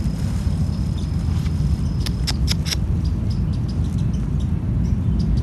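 Low rumble on a handheld phone microphone outdoors, with a steady high insect trill that stops a little over one and a half seconds in. A quick run of four sharp clicks follows, then fainter scattered ticks.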